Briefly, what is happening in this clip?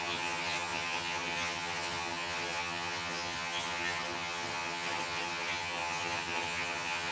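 Aquarium filter and pump running, with a steady rush of moving water over a low hum.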